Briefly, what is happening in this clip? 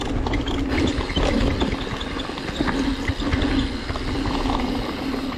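Mountain bike riding fast down a dirt forest trail: continuous tyre noise over the ground with frequent rattles and knocks from the bike, and a steady buzz that drops out briefly a few times. Heavy wind rumble on the camera microphone.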